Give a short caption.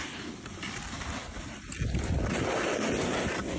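Wind buffeting the microphone and the hiss and scrape of a board sliding over packed snow while riding downhill, in uneven surges.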